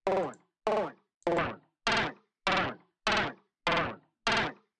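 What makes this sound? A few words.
drum machine sample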